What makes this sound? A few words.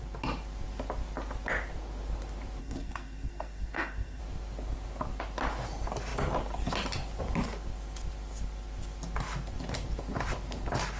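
plastic toy handling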